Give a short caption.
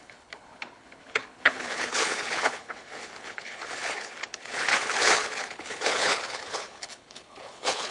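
Bouts of rustling and crinkling, with scattered small clicks in between.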